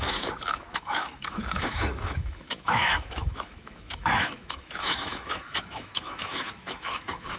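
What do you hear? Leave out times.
A person biting, crunching and chewing pickled fruit close to the microphone, in quick irregular crackly bursts and clicks.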